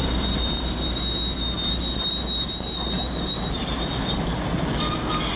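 Volvo 290 excavator's diesel engine running with a failed turbocharger: a steady high-pitched whistle over a loud low rumble, the whistle weakening about three and a half seconds in.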